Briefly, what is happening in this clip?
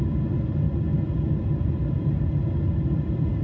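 Cabin noise of a Boeing 777-300ER on its takeoff roll: its GE90 engines at takeoff thrust and the airframe rolling down the runway, a steady low rumble with a faint hum above it.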